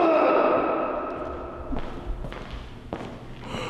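A man's long pained groan, falling in pitch and fading over the first second or two: his reaction to a resistance band snapped hard across his bare back. A few faint knocks follow in the quieter stretch.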